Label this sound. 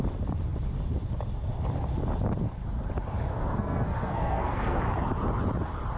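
wind noise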